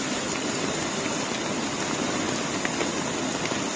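Muddy floodwater rushing across pavement under heavy rain: a steady, even rushing hiss with a few faint ticks of drops.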